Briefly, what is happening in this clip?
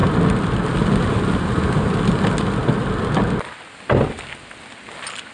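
Rain pattering on a car's windshield and roof, with wet-road tyre noise, heard from inside the moving car.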